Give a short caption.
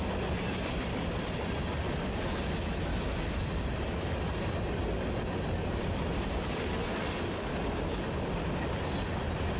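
Covered hopper cars of a grain train rolling past, their steel wheels rumbling and clacking over the rail joints.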